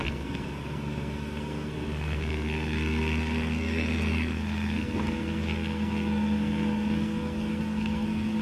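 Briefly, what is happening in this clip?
Motorcycle engine running on the road, with wind noise over the microphone.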